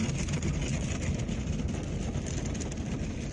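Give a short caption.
Ryko SoftGloss XS 2 rollover car wash heard from inside the vehicle: the wash gantry running with a steady low rumble as water sprays and splashes over the body, starting suddenly.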